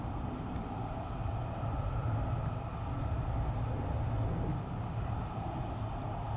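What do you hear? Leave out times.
Los Angeles Metro subway train running through a tunnel, heard from inside the car: a loud, steady rumble.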